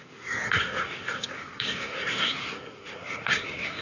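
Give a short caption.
A dry drawing stick scratching and rubbing across a large sheet on a wall in quick scribbling strokes.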